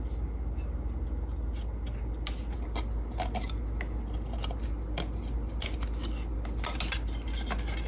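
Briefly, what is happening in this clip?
Plastic scale-model car parts being handled: scattered light clicks and taps.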